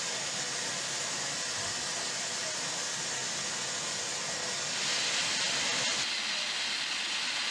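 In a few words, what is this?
steam locomotive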